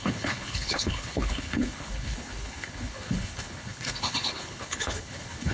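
Pygmy goat kids' hooves knocking and tapping on a wooden shed floor in scattered sharp knocks, with a brief bleat from a kid about four seconds in.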